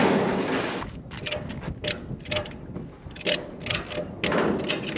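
A ratchet strap being cranked tight over a corrugated steel culvert pipe on a flatbed trailer: a run of sharp ratchet clicks, irregular, often in pairs, several a second. A loud steady noise fades out about half a second in, before the clicking starts.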